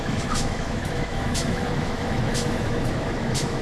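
Steady low rumble of engines and traffic, with a short, faint high hiss repeating about once a second.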